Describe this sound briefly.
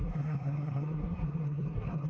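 Loud, steady rumble of wind and road noise on a camera moving along at riding speed, with no break or change.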